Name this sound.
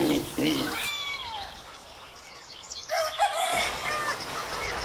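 animal calls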